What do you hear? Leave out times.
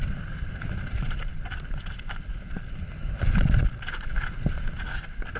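Wind buffeting the microphone and the low rumble of a mountain bike riding down a rough dirt singletrack, with frequent knocks and thumps as the wheels hit bumps and roots.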